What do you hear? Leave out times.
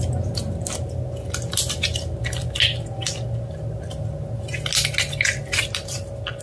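Clear slime being squeezed and stretched by hand, giving sticky crackles and pops.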